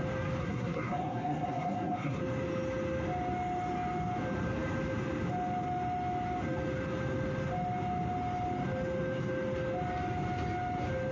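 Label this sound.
crossing alarm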